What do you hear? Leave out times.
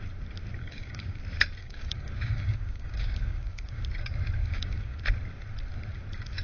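Wind rumbling on a helmet-mounted action camera's microphone, with scattered sharp scrapes and clicks of skis and poles on crusty, icy snow.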